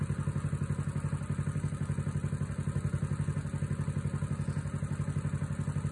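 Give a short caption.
Small air-cooled engine of a walk-behind two-wheel tractor running steadily at idle, warming up after a cold start.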